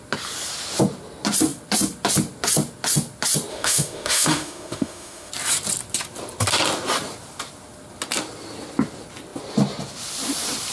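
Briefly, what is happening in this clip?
Sandpaper wet sanding primer on a car body panel.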